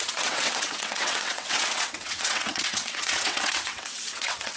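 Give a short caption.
Wax-lined freezer paper rustling and crinkling as it is folded and rolled tightly around plastic-wrapped packages of meat, with a few low knocks as a package is pressed or set down on the countertop.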